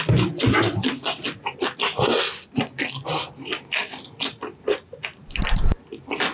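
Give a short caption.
Close-miked crunching and chewing of crispy deep-fried chicharon bulaklak (pork mesentery), a rapid, irregular run of crunchy bites.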